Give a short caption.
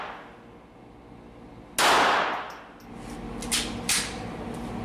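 Single shots from a Beretta 87 Target .22 LR pistol on an indoor range.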